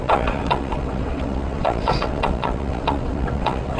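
Light, sharp clicks and ticks, about ten at uneven intervals, from a fly-tying bobbin and thread being wrapped forward along a hook held in a vise.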